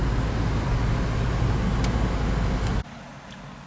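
Cabin noise of a Chevrolet Vectra GLS on the move: a steady low engine and road rumble. About three seconds in it drops suddenly to a much quieter steady hum.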